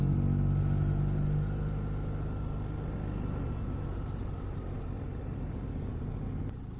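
Motorcycle engine running while riding along a lane. The engine note is strongest at first and falls away about a second in as the rider eases off.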